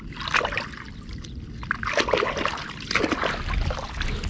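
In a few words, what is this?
water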